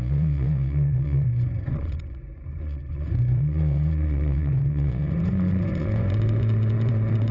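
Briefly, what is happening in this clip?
ATV engine under way, rising in pitch as it accelerates and falling as it eases off several times. Between these it holds a steady pitch for long stretches while cruising.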